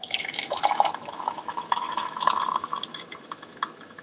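Just-boiled water pouring from a Hamilton Beach glass electric kettle into a ceramic mug with a tea bag, a steady trickling fill that begins a moment in and thins out near the end.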